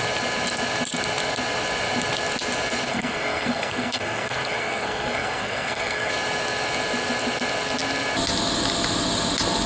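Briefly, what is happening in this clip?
Needle-nose pliers crimping the small metal tabs on a slide switch's sheet-metal frame, giving scattered small clicks and ticks over a faint steady hum.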